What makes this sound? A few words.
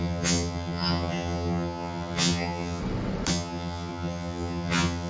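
craft knife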